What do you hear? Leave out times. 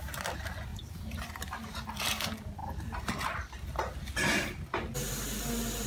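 Hands tossing and squeezing shredded onion, greens and other chopped vegetables in a steel bowl: an irregular crunchy rustling.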